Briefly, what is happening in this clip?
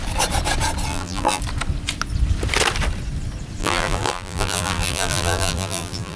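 Meat cleaver cutting a stingray's fins on a wooden chopping block: scraping, rubbing cuts through the wet flesh, with several sharp knocks of the blade striking the wood at irregular intervals.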